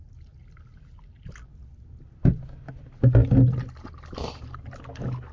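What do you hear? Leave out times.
A dog lapping water from a collapsible travel bowl.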